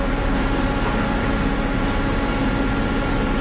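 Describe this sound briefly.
Steady engine drone with a few constant hums, running evenly without change in speed.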